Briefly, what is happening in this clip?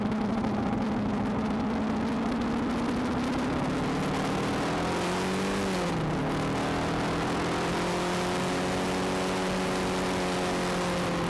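Kawasaki ER-5's parallel-twin engine heard from on the bike while riding through bends. Its note holds steady.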